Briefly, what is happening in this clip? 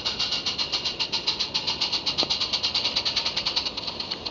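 A small live-steam garden-railway locomotive (16 mm scale on 45 mm gauge track) running with a train of bogie wagons.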